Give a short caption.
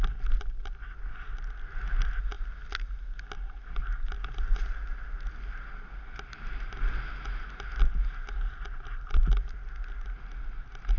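A snowboard riding through deep powder, with the board hissing and swishing through the snow and a heavy rumble of wind on a helmet-mounted camera.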